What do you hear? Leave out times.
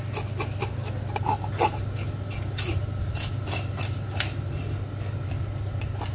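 A chef's knife tip scraping leftover scales off a whole fish on a plastic chopping board.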